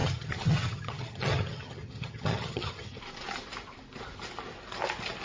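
A handful of short knocks and rustles as paper grocery bags are handled and set down on a stovetop, with a small dog moving about close by. The loudest knock comes near the start.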